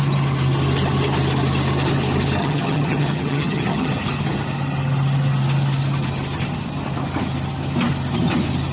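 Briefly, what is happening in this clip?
A Komatsu PC350 hydraulic excavator's diesel engine runs steadily while the boom and bucket are worked. The engine note swells and eases with the load.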